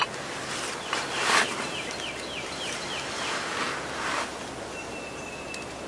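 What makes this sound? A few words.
turkey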